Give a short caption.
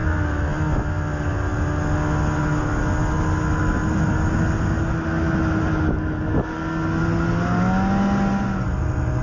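Snowmobile engine running continuously.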